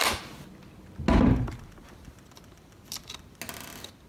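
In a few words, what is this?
power screwdriver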